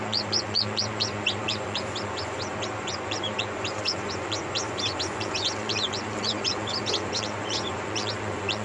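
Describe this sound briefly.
Newly hatched chicks peeping: rapid, high, short calls in bursts over a steady low hum.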